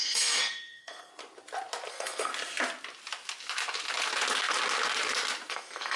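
A metal VESA mounting plate set down on a hard table with two clanks and a brief ring, followed by a plastic bag crinkling and rustling steadily as a bagged power supply is lifted out of its cardboard box and handled.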